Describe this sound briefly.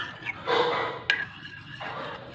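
Metal spoon stirring a thin, milky mixture in a ceramic bowl: irregular scraping against the bowl, with several sharp clinks where the spoon strikes its side.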